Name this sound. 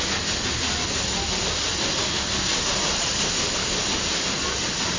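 steam whistle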